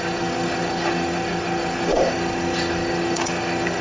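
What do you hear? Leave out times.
Kitchen cooking sounds over a steady hum with several held tones.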